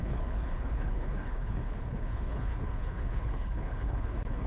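Steady road and tyre noise with engine hum inside a moving car's cabin, a deep, even drone that does not change.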